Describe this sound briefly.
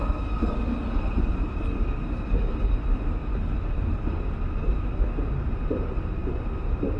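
A steady low mechanical rumble under a constant high hum of several held tones, with faint light knocks through it.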